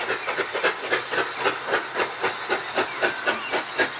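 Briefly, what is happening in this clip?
Two steam locomotives double-heading a train, working hard with a fast, even beat of exhaust chuffs.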